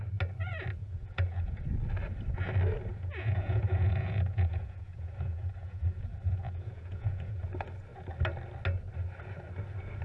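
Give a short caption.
Wind buffeting the microphone of a camera mounted on a hang glider at launch: a steady low rumble that swells and eases with the gusts, with scattered knocks from the glider frame.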